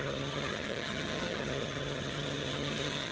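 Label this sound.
vehicle engine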